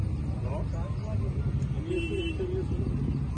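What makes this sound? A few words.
outdoor ambience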